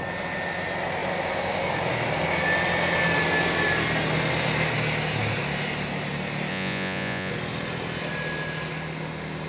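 Small engines of two youth quad ATVs running together. The sound grows louder up to about three and a half seconds in, then fades.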